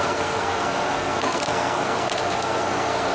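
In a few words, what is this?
machine hum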